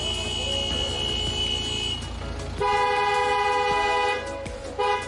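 A car horn gives one long blast of about a second and a half, starting a little past the middle, then two short toots. Before the horn a steady high tone sounds under it.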